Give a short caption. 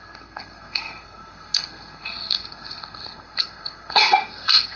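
A child coughing several times in quick succession, a sharp burst each, with the mouth burning from very spicy instant noodle seasoning.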